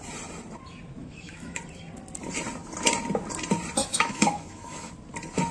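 A hand tossing slit okra strips coated in gram flour and spice powder in a stainless steel bowl: rustling with irregular light clicks of the okra against the steel.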